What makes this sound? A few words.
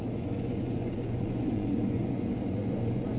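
helicopter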